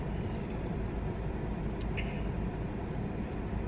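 Steady low rumble of a car idling, heard from inside its cabin, with a single sharp click about two seconds in.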